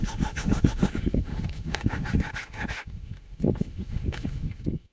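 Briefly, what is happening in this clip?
Knife blade cutting and scraping a raw chicken on a wooden plank: a rapid run of rough strokes and knocks on the wood.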